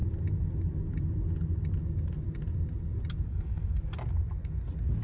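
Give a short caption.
Car driving, heard from inside the cabin.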